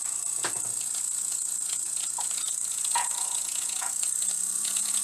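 Small model vertical steam engine running fast with a steady ticking buzz over a steady high hiss, with a few sharp metal clicks as the boiler's firebox door is handled. About four and a half seconds in the engine speeds up and its buzz rises in pitch, the fire getting more air through the door.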